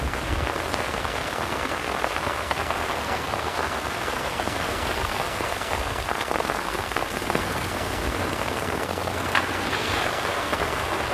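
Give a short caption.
Heavy rain falling steadily on a street and parked cars.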